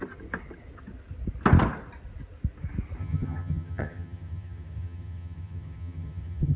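Refrigerator door shut with a sharp knock about one and a half seconds in, followed by light handling clicks. Near the end there is a dull low knock as a button on the Mr. Coffee coffee maker is pressed.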